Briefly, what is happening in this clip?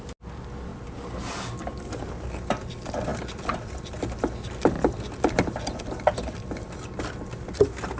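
Irregular metal clinks and knocks of an oxygen-sensor socket on a long half-inch extension and ratchet, working the front oxygen sensor loose, over a faint steady hum.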